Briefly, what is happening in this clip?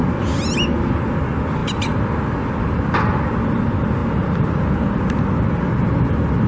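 Steady outdoor rumble of traffic and machinery.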